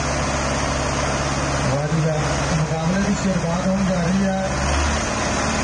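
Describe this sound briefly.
Tractor engines labouring under heavy load as two tractors pull against each other in a tug-of-war.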